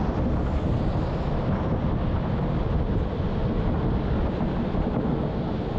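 Go-kart driving at speed round an indoor track: a loud, steady rumble and hiss from the kart's tyres and chassis.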